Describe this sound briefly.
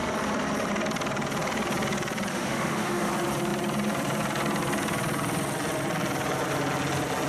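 A helicopter running overhead, a steady rotor and engine drone, mixed with race traffic of motorbikes and team cars passing.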